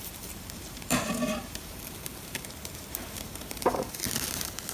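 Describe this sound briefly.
Small scissors snipping short cuts into the edge of a satin ribbon leaf.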